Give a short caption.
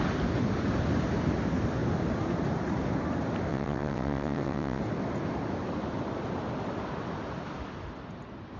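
Ocean surf breaking and washing up the beach.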